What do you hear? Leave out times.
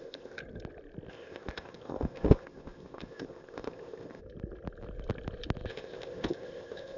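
Underwater sound heard through an action camera's housing: scattered sharp clicks and crackles over a low water hiss.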